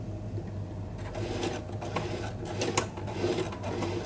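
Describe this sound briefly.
Domestic electric sewing machine stitching slowly through felt: a steady motor hum with runs of needle-stroke clacks a few stitches at a time, pausing between runs as the felt is turned.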